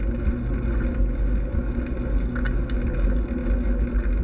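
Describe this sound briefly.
Bicycle ride heard from a bike-mounted camera: wind buffeting the microphone and tyres rumbling over the path.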